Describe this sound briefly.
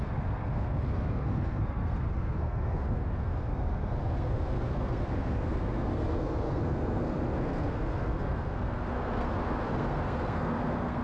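Car driving on city streets.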